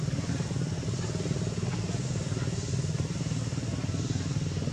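Steady low hum of an engine running.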